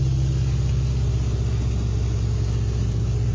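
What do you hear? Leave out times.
Toyota 4K four-cylinder engine of an owner-type jeep running under way on the road, heard from on board. Its note is steady.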